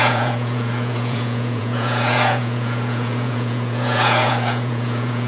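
A man breathing hard through a set of squats: a rough exhale about every two seconds, three in all, over a steady low hum.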